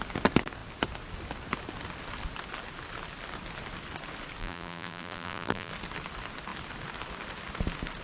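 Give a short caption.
Steady rain falling, an even hiss, with a few sharp, louder taps scattered through it.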